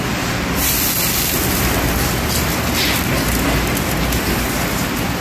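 Porchetta sizzling in a hot oven as its skin is basted using a bundle of herbs as a brush. There is a louder hiss about a second in and a shorter one near three seconds.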